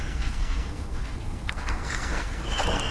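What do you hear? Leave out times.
Wind rumbling on the microphone of a kayak on open water, with a few sharp knocks.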